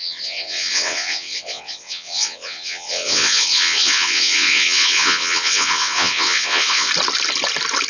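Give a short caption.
Water from a rubber garden hose pouring and splashing into a shallow fabric-lined pond over gravel.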